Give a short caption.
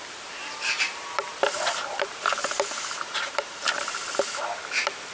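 A domestic cat chewing a freshly caught mouse.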